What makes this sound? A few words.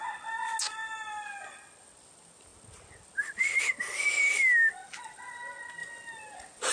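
rooster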